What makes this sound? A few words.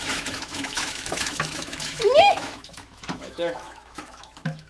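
pouring water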